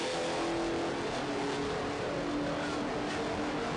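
Touring car engines running at the race circuit, their engine note holding fairly steady and drifting only slightly in pitch over a broad rush of noise.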